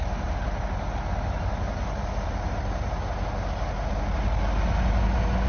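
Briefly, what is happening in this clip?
Two ALCo RSD16 diesel locomotives rolling slowly past at close range, their engines' deep rumble growing louder as they come alongside.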